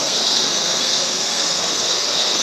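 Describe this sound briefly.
Insect chorus in a rice field on a late-summer evening: a steady high-pitched trill.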